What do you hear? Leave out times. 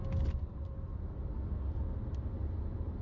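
A car driving: a steady low road rumble with a faint steady hum.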